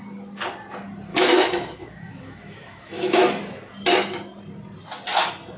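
Metal kitchenware knocking and clinking about five times, the loudest knock about three seconds in, as a dosa griddle is lifted and set back on a gas stove burner and utensils are handled.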